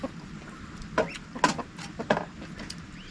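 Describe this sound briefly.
Scattered short clucking calls of fowl, with sharp clicks in between.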